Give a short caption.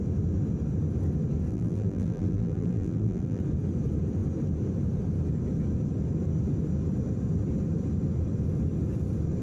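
Cabin noise inside an Airbus A319-100 climbing after takeoff: engines and airflow make a loud, steady, deep rush that does not change.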